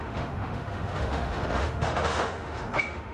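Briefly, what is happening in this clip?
Freight train of covered hopper cars rolling past close by: steady wheel rumble with repeated clicks and clacks from the wheels over the rail.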